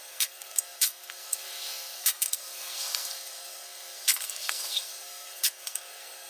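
Irregular sharp metal clinks and clanks as a C-frame press and its adapters are handled and set against a removed steel steering knuckle for the front wheel bearing job.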